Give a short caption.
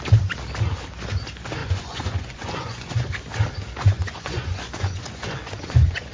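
Running feet of several trainees stepping in and out of a line of tyres on grass.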